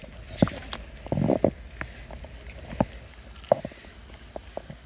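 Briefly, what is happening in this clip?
Wind rumbling on a handheld phone microphone.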